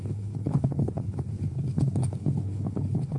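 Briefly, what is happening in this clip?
Cabin sound of a 1999 Volkswagen New Beetle driving.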